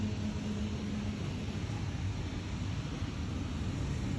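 Double-stack container freight train rolling past at close range: a loud, steady rumble of wheels and well cars on the rails, with a low steady hum for about the first second and a half.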